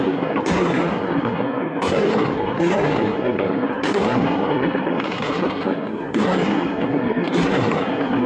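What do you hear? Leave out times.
Aerial fireworks bursting in a continuous barrage.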